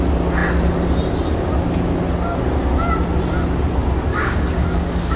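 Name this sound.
bird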